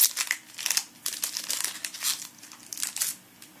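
Foil Yu-Gi-Oh booster pack wrapper crinkling in irregular rustles as it is handled and opened, with cards sliding against each other.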